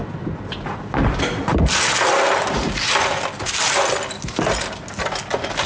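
Shards of a smashed glass thermos-flask liner being swept up with a broom: scraping, clinking strokes across the floor about once a second, starting about half a second in.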